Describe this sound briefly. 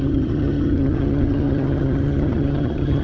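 Yamaha Serow 250's air-cooled single-cylinder engine running through an FMF PowerCore 4 slip-on exhaust, heard from the rider's seat while cruising at a steady speed.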